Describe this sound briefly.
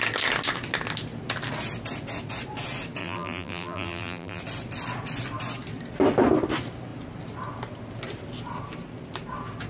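Aerosol spray paint can hissing.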